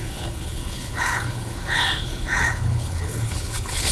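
A bird calling three times in the background, short calls starting about a second in and roughly two-thirds of a second apart, over a faint steady low hum.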